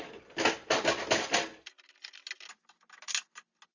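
Quick clicking and clattering of hard plastic parts being handled and worked on, dense for about two seconds, then only a few faint clicks.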